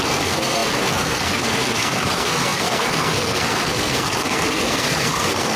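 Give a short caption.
Steady splashing and trickling of small waterfalls cascading over stone ledges into a garden pond.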